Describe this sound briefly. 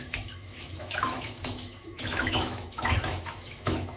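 Water splashing and sloshing in a bathtub as an Asian small-clawed otter swims and paws at it: irregular splashes.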